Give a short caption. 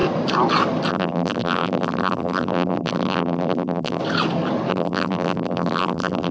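Freezer frost being chewed, in many crisp, irregular crunches over a steady low hum.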